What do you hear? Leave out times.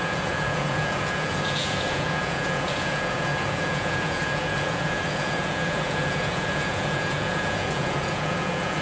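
Vertical ring-die pellet mill running under load, pressing spent mushroom substrate into pellets: a steady loud mechanical drone with a high, even whine on top.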